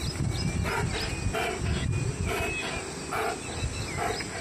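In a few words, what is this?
dog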